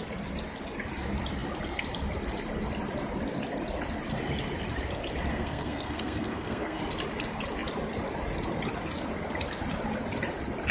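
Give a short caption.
Tiered stone water fountain splashing steadily as water falls from its bowls into the basin.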